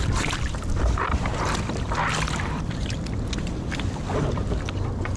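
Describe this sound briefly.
Water splashing in several bursts as a hooked California halibut thrashes at the surface beside a kayak, over a steady rumble of wind on the microphone.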